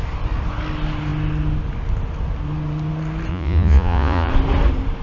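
Nissan GT-R's 3.8-litre twin-turbo V6 on a racetrack, its exhaust note held steady in two spells of about a second each, then rising in pitch and growing louder as the car accelerates about four seconds in.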